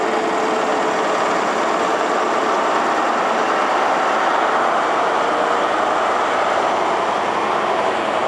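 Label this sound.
diesel locomotive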